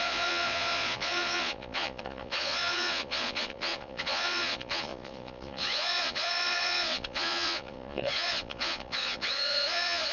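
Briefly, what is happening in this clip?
Power drill spinning a long carbide burr to cut out the remains of a rusted-in broken stud in a steel shock mount. It runs in repeated irregular bursts, the motor's whine rising and falling as the trigger is eased on and off.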